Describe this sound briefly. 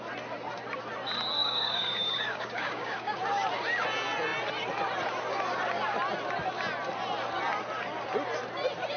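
Spectators in the stands at a football game talking and calling out over one another in a steady crowd chatter.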